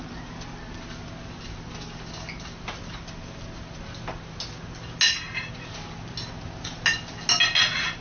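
Metal spoon and fork clinking and scraping on ceramic plates while eating, a scattering of sharp clinks in the second half, over a steady low hum.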